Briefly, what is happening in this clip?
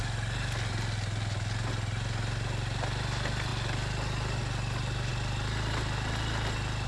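Small motorcycle engine running steadily at low revs while riding a rough dirt track.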